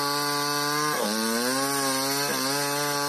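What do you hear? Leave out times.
Two-stroke Stihl chainsaw cutting into the base of a rubber tree.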